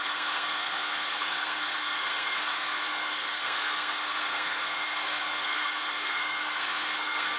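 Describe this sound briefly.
Hair dryer, rated 1,875 watts, switched on at its high setting with a click.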